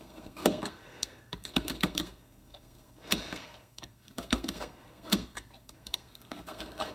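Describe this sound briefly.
Box cutter blade being drawn through a belt against a plywood board in repeated short strokes, making an irregular run of clicks and scrapes.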